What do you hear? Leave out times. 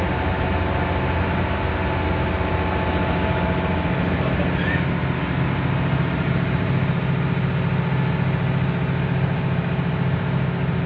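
Small boat's engine running steadily under way, a heavy low drone with steady humming tones above it, heard from inside the wheelhouse.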